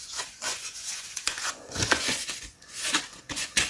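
Pink cardstock pouch being handled and shifted on a cutting mat: scattered soft paper rustles and scrapes, with a few louder crinkles about halfway and near the end.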